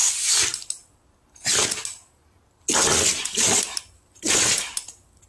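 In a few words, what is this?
dog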